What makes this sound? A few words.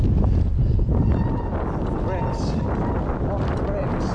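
wind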